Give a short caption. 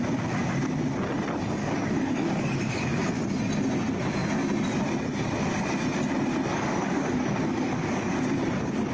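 Diesel-hauled passenger train running through a station at speed.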